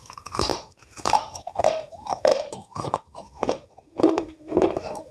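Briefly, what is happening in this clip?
Close-up biting and chewing of a hard, brittle slab.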